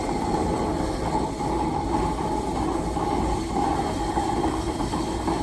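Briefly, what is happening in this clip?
Automatic bottle-loading turntable running: its rotating stainless steel disc carries empty plastic bottles round, and they slide and knock against each other and the guide rail in a steady clattering rustle full of small clicks.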